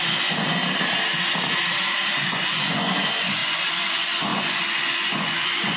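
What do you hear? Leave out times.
Electric hand mixer running steadily, its beaters whipping a white cake mixture in a steel bowl.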